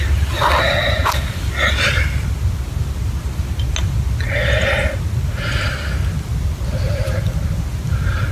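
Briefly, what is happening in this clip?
A man breathing hard in a series of gasps and sighs, worn out from working a bow drill. A few sharp wooden clicks and a low steady rumble sit underneath.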